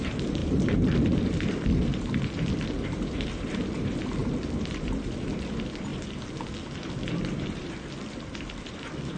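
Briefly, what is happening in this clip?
Steady rain falling, with a long roll of thunder.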